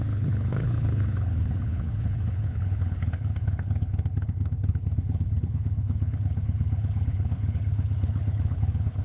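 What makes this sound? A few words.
motorcycle engine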